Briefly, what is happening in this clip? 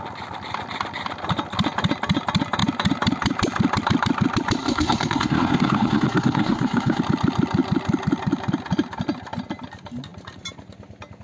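Homemade mini diesel engine running with a fast, even firing beat.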